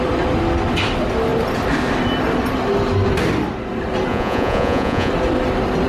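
Steady low rumble of a cruise ship's interior ambience, with a few faint clicks.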